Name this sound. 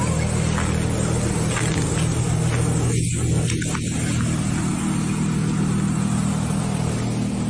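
car engine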